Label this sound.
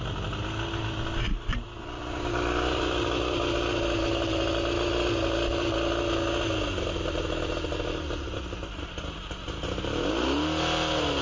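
outboard motor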